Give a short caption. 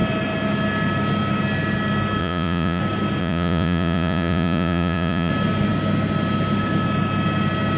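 Helicopter in flight heard from inside the cabin: a loud, steady drone of rotor and engine with several high whining tones held over it.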